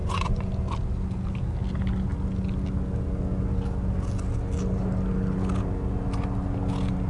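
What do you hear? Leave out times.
A corgi puppy chewing watermelon rind, with scattered short crunches and mouth sounds, over a steady low mechanical hum.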